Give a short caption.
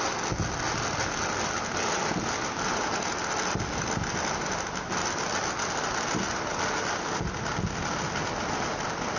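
Dense, continuous crackling of Chinese New Year firecrackers, a rapid unbroken string of small bangs.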